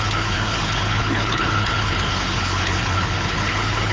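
A steady low engine hum with no change in pace, and a faint thin high tone running above it.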